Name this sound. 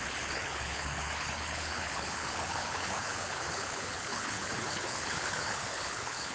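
stream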